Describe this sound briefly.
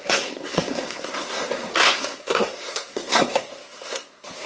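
Packing tape ripped off a cardboard shipping box and the box flaps torn open.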